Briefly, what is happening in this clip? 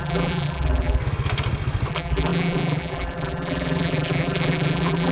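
Motorcycle engine idling with a slow, even beat.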